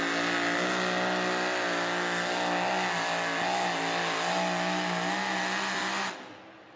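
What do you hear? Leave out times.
Supercharged engine of a super-modified two-wheel-drive pulling truck running at full throttle down the track.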